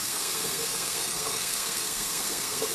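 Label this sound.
faucet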